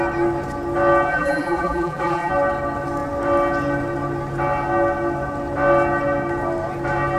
Münsterpl., Bonn, Deutschland - Münster Bonn bells
It is a recording from the six o'clock ringing of the bells in Bonn Cathedral. You can hear how the whole place vibrates and resonates.
Nordrhein-Westfalen, Deutschland, 23 August 2010